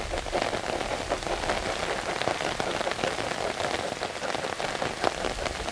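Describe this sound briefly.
Steady rain falling. Under it, the C12 66 steam tank locomotive works hard uphill.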